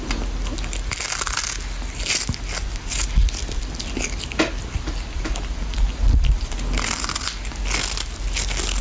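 A cat chewing and crunching on a piece of dried fish held in its paws, with irregular crisp crunches that come in short runs.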